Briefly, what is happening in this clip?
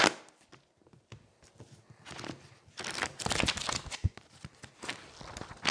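Paper pages of softcover books being rapidly riffled and flipped, in repeated fluttering rustles.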